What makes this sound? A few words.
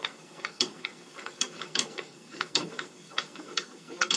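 adjustment screw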